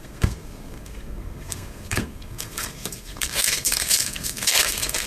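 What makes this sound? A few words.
card pack wrapper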